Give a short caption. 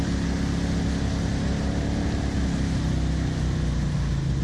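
ATV engine running under load as the quad wades through deep flood water.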